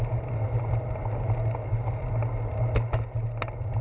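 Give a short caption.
Bicycle rolling along a concrete path, heard through a handlebar-mounted GoPro Hero 4: a steady low rumble of wind and road vibration with frequent small ticks and rattles.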